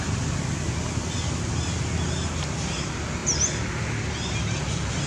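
Outdoor ambience: a steady low rumble of wind on the microphone, with scattered faint high chirps and one sharper, brief down-and-up chirp about three and a half seconds in.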